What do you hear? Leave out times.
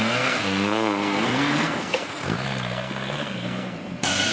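Off-road buggy's engine revving hard as it claws up a steep dirt slope under load, the pitch repeatedly rising and falling with the throttle. The sound breaks off abruptly and resumes a couple of times.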